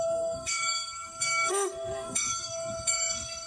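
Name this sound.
locomotive bell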